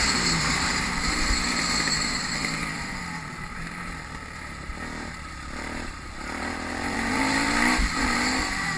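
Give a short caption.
Motocross bike engine heard from on board, revving up and dropping off again and again as it accelerates and shifts gear along a dirt track.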